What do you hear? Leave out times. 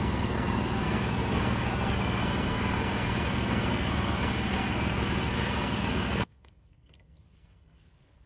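Mini excavator's diesel engine running steadily.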